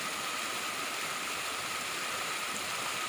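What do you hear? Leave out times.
Small forest waterfall and stream cascading over rocks: a steady rush of water, with a thin, steady high-pitched tone running through it.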